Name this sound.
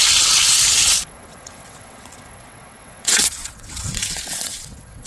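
frying steak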